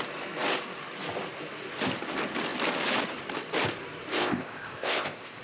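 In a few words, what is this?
footsteps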